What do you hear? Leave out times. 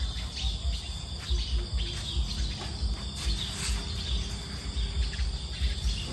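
Outdoor rural ambience: insects trilling steadily, with scattered bird chirps and an uneven low rumble of wind on the microphone.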